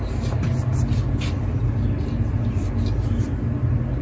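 A cloth shop rag rubs and scrapes over the plastic and metal housing of a chainsaw powerhead, with light handling noises over a steady low hum. Just before the end, a run of sharp clicks and taps begins as hands work at the top of the saw.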